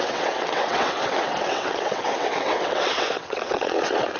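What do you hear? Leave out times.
A Tennessee Walking Horse walking up a rutted dirt trail: hooves scuffing and clicking on dirt and leaf litter over a steady rustling noise.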